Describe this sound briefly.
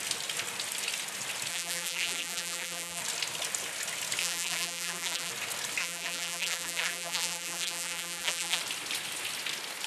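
Steady rain falling: a dense patter of many small drop ticks over an even hiss.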